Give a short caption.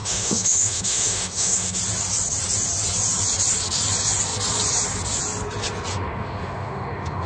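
Abrasive paper rubbed by hand over an acid-etched Damascus steel knife blade.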